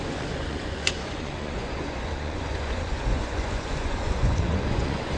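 Steady rush of flowing river water with wind buffeting the microphone, and a single sharp tick about a second in.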